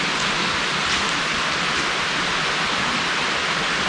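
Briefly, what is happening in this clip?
Steady rushing hiss of water, constant in level.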